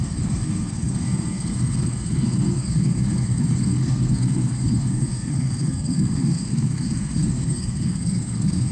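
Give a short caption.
Tractor engine running steadily at a low rumble.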